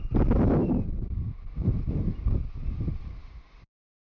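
Falcon 9's nine first-stage Merlin engines heard from the ground during ascent: a deep, crackling rumble with irregular sharp pops. It fades over the last couple of seconds and cuts off suddenly near the end.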